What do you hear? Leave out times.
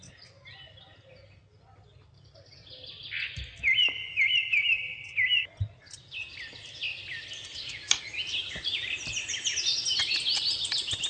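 Birds singing.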